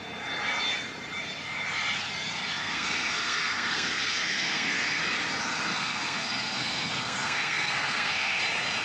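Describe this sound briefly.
A Cessna 550 Citation II's twin Pratt & Whitney JT15D turbofans run as the jet taxis after landing.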